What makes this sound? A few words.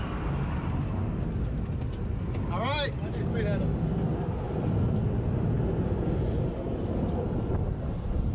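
airfield ambience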